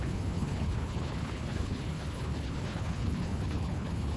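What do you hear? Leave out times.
Loud, steady roar of Niagara Falls' falling water, an even rushing noise with a heavy low rumble.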